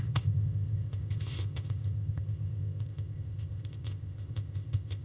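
Glossy baseball trading cards being handled and slid apart from one another: faint light clicks and a brief rustle about a second in, over a steady low electrical hum.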